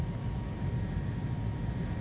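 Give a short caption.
Cabin noise of a single-engine Cessna Caravan turboprop in flight.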